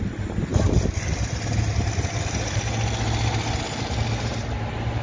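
Steady low machine hum, like an engine or motor running at a constant idle.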